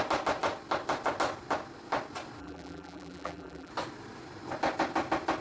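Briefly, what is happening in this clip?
Kitchen knife chopping okra on a cutting board.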